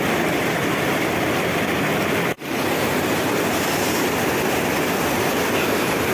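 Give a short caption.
Loud, steady rushing noise of fast-flowing water.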